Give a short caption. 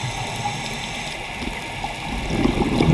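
A scuba diver breathing through a regulator, heard underwater.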